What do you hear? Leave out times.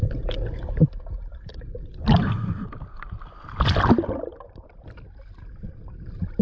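Shallow river water splashing and sloshing in irregular bursts as someone wades and gropes around in it, with a few sharp knocks.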